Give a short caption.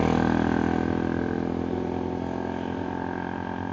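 Suzuki DR-Z400 dual-sport motorcycle's single-cylinder engine running.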